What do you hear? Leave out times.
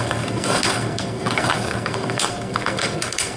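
Plastic bag of shredded cheese crinkling in irregular sharp crackles as it is squeezed and shaken out over a bowl.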